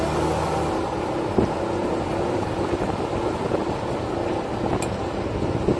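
A vehicle engine running steadily under a noisy background hum, with one short knock about a second in.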